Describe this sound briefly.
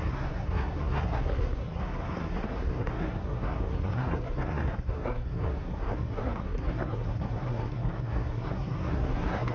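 Triumph Bonneville T120 parallel-twin engine running steadily while the bike is ridden, under heavy wind rush over the microphone.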